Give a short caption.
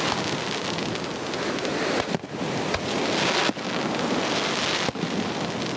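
Fireworks shells going off.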